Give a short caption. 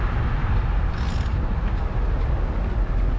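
Steady road and wind noise from a moving vehicle, a constant low rumble with hiss.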